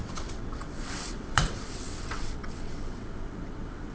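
Typing on a computer keyboard: a few separate keystrokes, the sharpest about one and a half seconds in.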